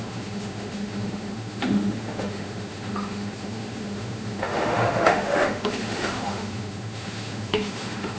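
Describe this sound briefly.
Wooden spatula stirring chicken pieces in a thick yogurt gravy in a nonstick kadai, knocking and scraping against the pan now and then.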